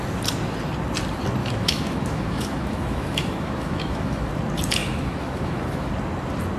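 Close-miked eating sounds from two people eating fried fish and rice with their hands: chewing with scattered small wet mouth clicks and smacks.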